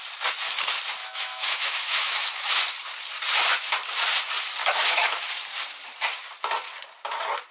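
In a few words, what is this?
plastic wrap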